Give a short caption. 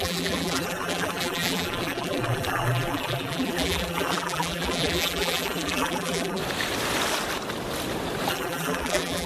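Steady rush of wind on the microphone mixed with river water washing against the rocky bank.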